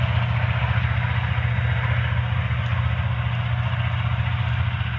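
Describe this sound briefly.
Coal train hopper wagons rolling along the rails.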